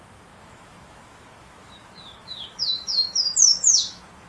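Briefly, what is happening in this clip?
Golden-crowned warbler (pula-pula) singing three songs, each a quick run of short notes stepping up in pitch and ending in a louder, high upslurred note, over a faint steady hiss.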